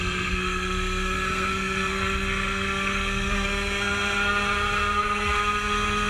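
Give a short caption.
Racing kart's two-stroke engine at full throttle.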